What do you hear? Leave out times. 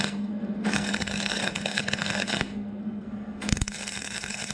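Hobart MIG 140 flux-core welder laying a plug weld into sheet steel over a thick bracket.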